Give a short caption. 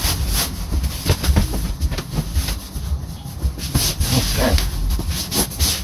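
White fitted bedsheet rustling and scraping as it is pulled taut over the mattress and tucked around the corners.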